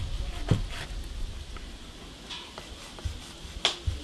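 A few sharp, scattered knocks and clacks of kitchen prep work, utensils striking a board or dish, over a low rumble.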